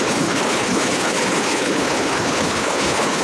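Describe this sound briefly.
Swollen river in flood, its muddy torrent rushing past in a steady, even noise of fast water.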